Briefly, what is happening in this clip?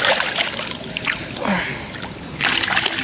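Hands splashing and sloshing in shallow flood water, in two spells of splashing.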